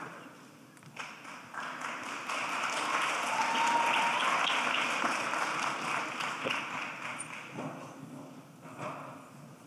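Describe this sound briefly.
Audience applauding.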